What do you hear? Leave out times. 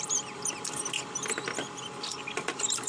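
Metal frame tubes of a pop-up ice shanty being handled and fitted together.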